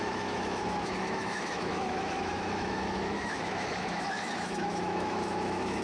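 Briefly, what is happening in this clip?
Go-kart's small engine running under throttle, heard from on board the kart, its pitch rising and falling slightly as it drives through the corners.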